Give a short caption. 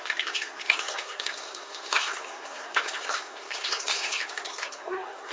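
Shallow bathwater splashing and dripping as Khaki Campbell ducklings paddle and dabble in a bathtub: a dense, irregular patter of small splashes.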